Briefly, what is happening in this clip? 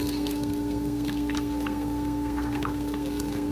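Hot water poured from a kettle into a ceramic mug over a tea bag: a soft, steady trickle, with a steady hum underneath.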